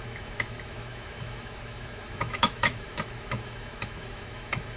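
Light metal clicks and taps as a reel wrench is fitted over the handle nut on a big saltwater trolling reel's handle shaft, about eight sharp clicks, most of them bunched in the middle.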